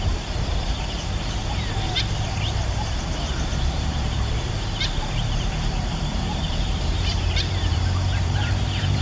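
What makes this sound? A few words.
bird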